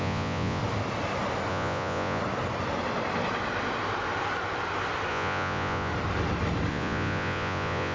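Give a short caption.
Long freight train of double-deck car-carrier wagons behind an electric locomotive rolling past at speed.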